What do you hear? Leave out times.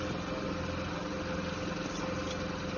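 Outboard motor idling steadily, a constant low hum with a held steady tone.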